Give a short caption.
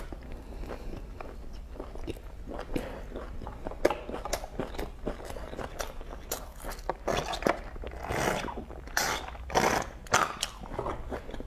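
A person biting and chewing crusty flatbread.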